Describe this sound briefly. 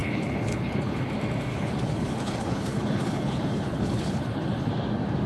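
Tokaido Shinkansen bullet train running at speed, heard from inside the passenger cabin: a steady rumble of wheels and air with a faint high whine held throughout.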